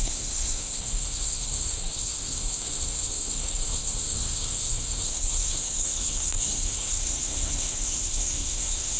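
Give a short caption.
Steady high-pitched chorus of night insects, an even shrill drone, over a low rumble.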